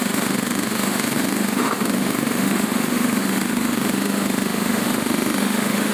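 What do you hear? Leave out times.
Riding lawn mower engine running loudly and steadily, holding the same speed throughout.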